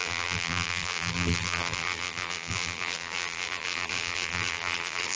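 Rottweilers panting rapidly in excitement, mouths open, with a few short low thuds mixed in.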